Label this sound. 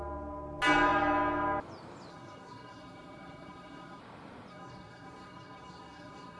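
bell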